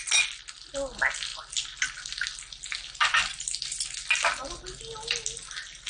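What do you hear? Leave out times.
Sausages and vegetable skewers sizzling and crackling on a hot griddle pan, with a few sharp clicks of utensils against the pan.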